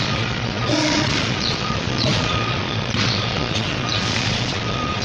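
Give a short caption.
Basketball bouncing on a concrete floor.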